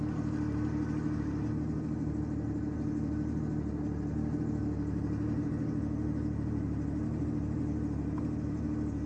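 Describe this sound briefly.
Yamaha WaveRunner jetski engine running steadily under way, a constant low drone that hardly changes in pitch or level.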